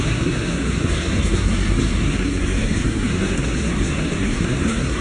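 Steady rain falling, with fine drop ticks and a low rumble underneath.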